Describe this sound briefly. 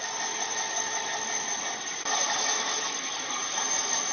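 Band saw cutting slowly through a thick wooden block, a continuous rasping saw noise with a thin high whine over it, swelling a little as the feed pressure changes.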